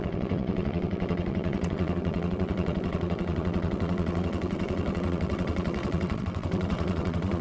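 Small boat engine running steadily, a rapid, even thumping beat with a deep hum.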